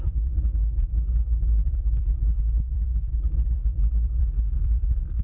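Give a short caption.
Wind and road rumble on the microphone of a camera mounted on a moving road bicycle: a loud, steady low rumble.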